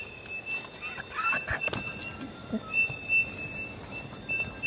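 Dog digging at a burrow in earth: short, irregular scrapes and snuffles, the busiest stretch about one and a half seconds in. Behind it runs a steady high insect trill that breaks off and resumes, with a few short high chirps near the end.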